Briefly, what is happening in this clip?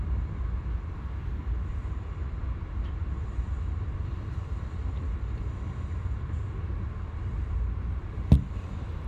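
Steady low rumble heard aboard an Amtrak Lake Shore Limited passenger train.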